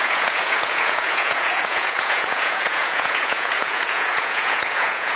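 Studio audience applauding steadily, with the men on stage clapping along.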